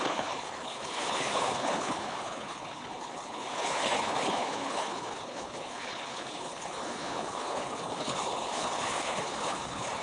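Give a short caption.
Small sea waves breaking and washing up a pebble beach, foam running over the stones.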